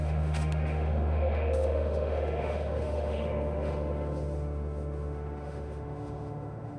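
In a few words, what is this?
engine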